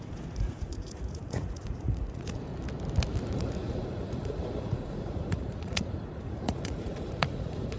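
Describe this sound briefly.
Lake water lapping and sloshing against the shore in uneven surges.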